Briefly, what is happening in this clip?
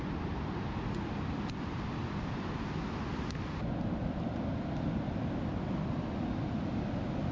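Steady rush of a swollen, fast-flowing river running high after heavy rain.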